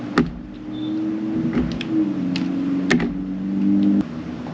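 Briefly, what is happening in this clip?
Metal knife blade slicing and scraping through a soft glycerin soap bar.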